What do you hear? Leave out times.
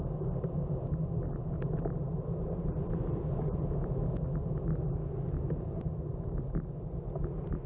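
Steady wind rush and buffeting on a bicycle-mounted camera's microphone, mixed with road bike tyre noise on asphalt while riding at speed, with scattered small clicks from road bumps.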